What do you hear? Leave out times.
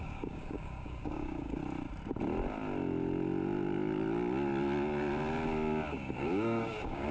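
Motocross bike engine revving hard, its pitch climbing and dropping again and again. It is loud throughout.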